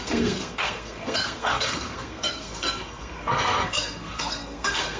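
Spoons and forks clinking and scraping on ceramic plates during a meal: a string of short, irregular clinks, with one longer, louder clatter a little past halfway.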